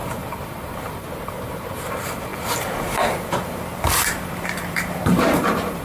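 Hands handling small tools and wires on a work surface: scattered light clicks and knocks, the loudest a single sharp click about three seconds in.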